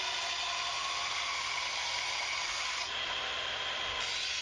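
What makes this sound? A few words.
power tool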